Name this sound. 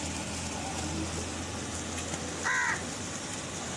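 crow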